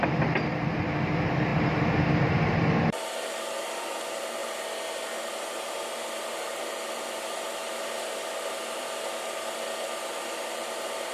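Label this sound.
machinery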